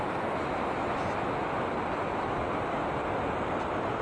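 Steady rush of a fast mountain stream flowing over rocks, an even, unbroken water noise.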